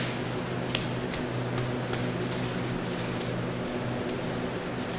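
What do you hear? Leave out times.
Steady mechanical hum of bakery machinery, with scattered clicks and knocks.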